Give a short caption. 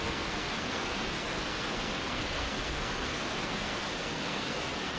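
Cascata del Botto waterfall pouring into its pool.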